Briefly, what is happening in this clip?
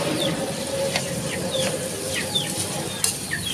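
Sliced tomatoes and onions sizzling in hot oil in an aluminium wok. A metal spatula scrapes and clinks against the pan many times as they are stirred.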